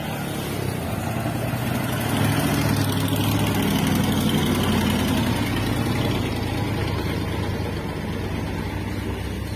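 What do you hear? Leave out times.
Heavy diesel trucks driving past on a rough dirt road.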